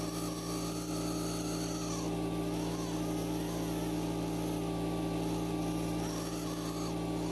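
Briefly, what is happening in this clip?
Air scribe running with a steady buzz as its tip chips white chalky rock away from an ammonite fossil, the pitch wavering slightly as the tip bites into the stone.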